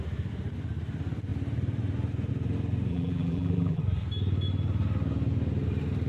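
Road traffic led by a small motor vehicle's engine passing close by. The engine hum swells toward the middle and eases off near the end.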